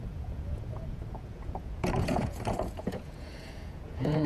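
A freshly landed bass flopping on a boat deck: a short burst of clattering knocks about two seconds in, over a low steady rumble. A brief man's voice sound near the end.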